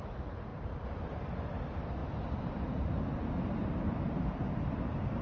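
Distant Boeing 777-9's twin GE9X turbofans at takeoff thrust as the jet climbs out: a low rumble that grows louder about two and a half seconds in.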